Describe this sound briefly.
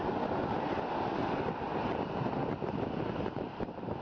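Loud, steady rush of wind on the microphone mixed with the wash of breaking ocean surf.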